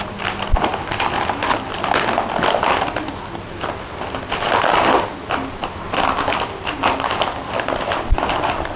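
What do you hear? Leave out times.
A dog rummaging in a fabric Christmas stocking with its muzzle, crinkling and rustling the plastic-wrapped items inside in irregular bursts with scattered clicks.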